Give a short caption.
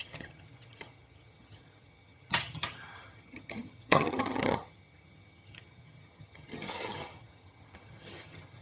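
Lemon halves twisted and pressed down on a plastic citrus reamer: a run of small clicks, knocks and scrapes of plastic and rind.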